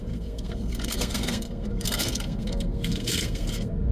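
Paper fast-food bag crinkling and rustling on and off as a hand digs food out of it, over the steady hum of the car's air conditioning.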